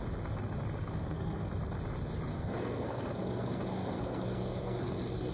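Skiff's outboard motor running at speed, a steady low drone under heavy wind noise on the microphone; it cuts off suddenly near the end.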